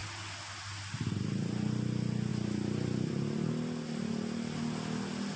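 An engine comes in abruptly about half a second in: a loud, low pulsing drone that shifts up slightly in pitch a few seconds later. Under it is the steady rush of falling water, and a low steady hum before the engine begins.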